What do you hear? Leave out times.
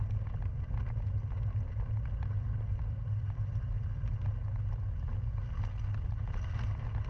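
Bicycle rolling over a loose gravel road: a steady, deep rumble of tyres on gravel, peppered with small clicks and rattles from stones and the bike.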